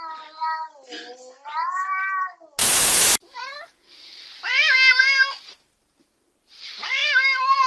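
Domestic cats meowing: a grey tabby's long, wavering yowl, then a ginger cat's two loud meows, the second drawn out and falling in pitch at the end. A half-second burst of hiss sits between the one and a half, about two and a half seconds in.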